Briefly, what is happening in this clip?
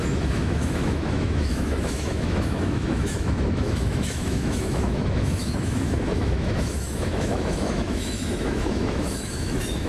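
Loud steady rumble of a CN freight train's cars rolling past at close range, wheels clicking over the rail joints again and again.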